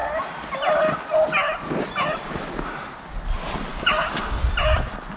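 Pack of beagles baying in short, repeated barks, the hound voice given while running a rabbit's scent track, with a pause of about a second and a half partway through.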